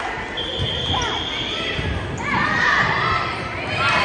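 Volleyball gym ambience in a large, echoing hall: balls thumping off hands and the hardwood floor over a background of crowd and player voices, with a few short high squeaks of sneakers on the court.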